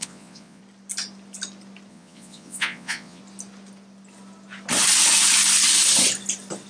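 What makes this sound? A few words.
water tap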